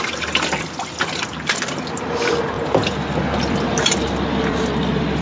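Water from a sump pump's PVC discharge pipe pouring into a bucket inside a plastic bin, dying away to trickling and dripping once the pump is unplugged. A few sharp knocks, the loudest just past halfway.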